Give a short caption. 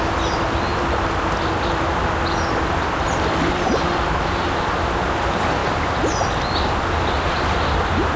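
Outdoor ambience: a steady background hiss with a few short, faint bird chirps scattered through.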